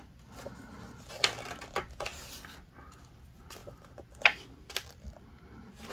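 Pages of a large hardcover book being turned by hand: paper rustling and flapping in a run of short page flips, with a few sharp snaps, the loudest about three-quarters of the way through.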